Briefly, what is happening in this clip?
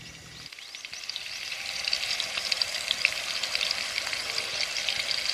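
Ground chili paste sizzling and crackling in hot oil in a wok.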